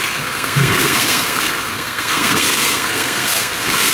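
Large dome screen tarp's fabric rustling and swishing as it is pulled and spread out over the ground, in several swells.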